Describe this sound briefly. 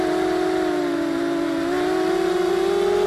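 Mini X 260 quadcopter's four RCX 1804 2400KV brushless motors spinning 5x4 propellers: a loud, steady whine that wavers in pitch with the throttle.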